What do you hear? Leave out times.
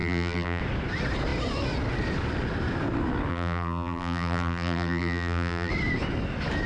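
Motocross dirt bike ridden at speed around a dirt track, its motor pitch rising and falling with the throttle over heavy rumble and wind noise.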